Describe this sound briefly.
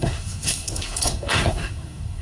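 Irregular sharp clicks and taps of small tools and plastic parts being handled while a Samsung Galaxy Tab A T295 tablet is taken apart, with a few stretches of low handling rumble.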